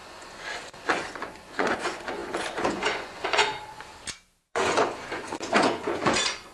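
Irregular clattering and scraping of metal tools and parts as the hood bolts of a lawn tractor are undone with a wrench and the hood is taken off. The sound cuts out completely for a moment about four and a half seconds in.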